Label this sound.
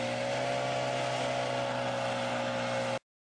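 hovercraft engine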